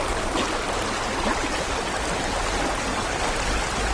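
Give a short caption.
San Antonio River water rushing over shallow rocky rapids.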